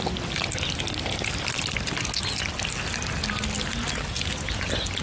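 Several cats eating raw chicken from a metal tray: wet chewing, smacking and small crunching clicks. Near the end one cat starts a low, drawn-out yowl.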